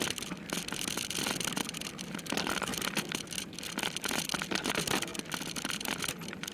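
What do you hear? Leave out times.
Close, onboard sound of a mountain bike being ridden fast over rough dirt singletrack: a steady rush of wind noise on the microphone with constant rattling and knocking from the bike over roots and bumps.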